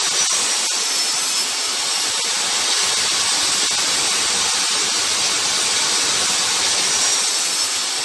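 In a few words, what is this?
table saw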